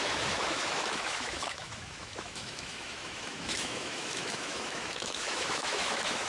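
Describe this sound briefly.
Sea waves breaking on the shore.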